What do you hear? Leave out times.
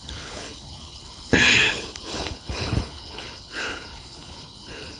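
A man crying: wheezing, shaky breaths and sniffles, with a few short whimpering catches in the voice.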